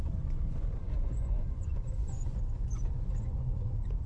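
Car running, a steady low rumble of engine and road noise.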